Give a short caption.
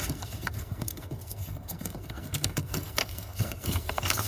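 Irregular small clicks and rustles from gloved hands handling plastic trim pieces and the brake light switch's wiring harness under a car's dashboard.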